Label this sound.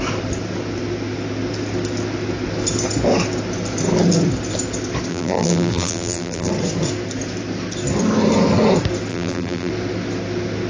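dog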